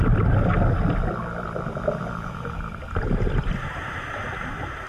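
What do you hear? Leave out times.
A scuba diver breathing through a regulator underwater.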